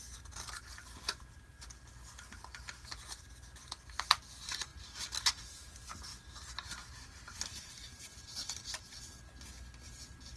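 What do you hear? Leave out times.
Sheet paper being folded and creased by hand: rustling and crinkling, with fingers pressing and scraping along the folds in a string of short scratchy sounds.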